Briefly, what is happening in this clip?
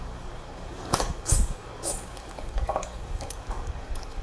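Handling noise from hands working among potted orchid plants and their stakes: a series of sharp clicks and knocks with light rustling.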